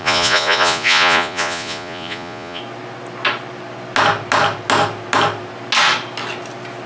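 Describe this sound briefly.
Hammer striking a copper-pipe ferrule to crimp it flat onto paracord: sharp metal taps in two quick bursts.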